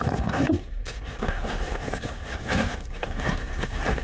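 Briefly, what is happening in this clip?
Hands tearing open a yellow padded paper mailer and crinkling the crumpled packing paper and plastic wrap around the books inside: irregular rustling and crackling.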